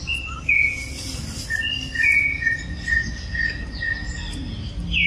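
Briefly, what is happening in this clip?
Forest songbird singing.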